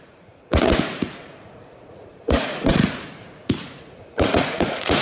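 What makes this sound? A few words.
fireworks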